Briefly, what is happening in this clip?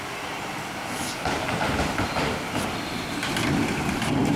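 A small sedan driving across the wooden plank deck of an old one-lane covered bridge.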